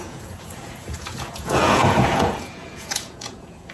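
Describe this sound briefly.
Gloved hand working cornstarch into a soft, creamy batter in a large ceramic dish: squelching and scraping.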